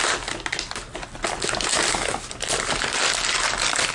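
Plastic soft-bait bag (Zoom worm packaging) crinkling in irregular crackles as it is handled.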